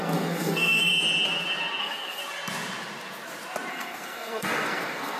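Volleyball being struck or bouncing on a gym floor, two sharp smacks about two and a half and four and a half seconds in, among children's voices and shouts echoing in a large hall.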